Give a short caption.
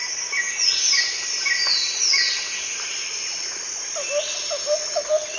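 Birds calling and chirping, with quick falling whistles, over a steady high insect drone.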